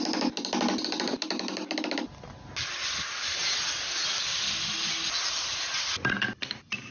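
Woodworking in quick succession: about two seconds of rapid chisel strikes cutting into a wooden block, then an angle grinder fitted with a sanding pad running steadily against the wood as a hiss for about three seconds, then a few separate sharp wooden knocks near the end.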